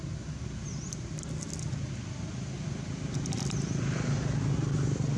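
A motor vehicle engine running steadily with a low hum, growing louder from about three seconds in as it nears. A few short, sharp clicks come through around one to two seconds in and again later.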